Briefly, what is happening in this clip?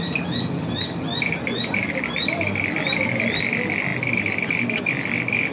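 Frogs calling in a steady high-pitched trill.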